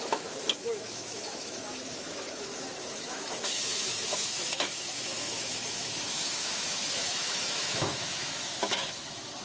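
Shredded cabbage and greens hitting an oiled hot wok. A loud sizzle starts suddenly about four seconds in and holds until near the end. A metal spatula scrapes and clinks against the pan several times.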